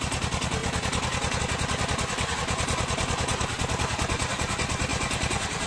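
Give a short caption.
Two-wheel power tiller's single-cylinder diesel engine running steadily under load with a fast, even pulse as it drags a levelling board through paddy mud.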